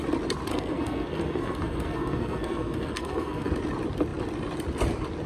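Steady city street noise at a tram stop: a tram standing at the platform and traffic on the avenue beside it, with a few sharp clicks.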